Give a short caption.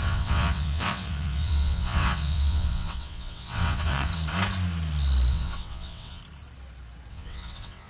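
Aftermarket exhaust 'turbo whistle' on a Suzuki Swift's tailpipe: a steady high whistle over the engine's low idle note, chirping up in pitch with each quick rev of the engine, about a dozen blips in clusters.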